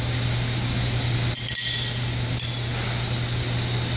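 Metal cutlery clinking against a plate: a quick cluster of sharp clinks about one and a half seconds in and a single clink about a second later, over a steady low hum.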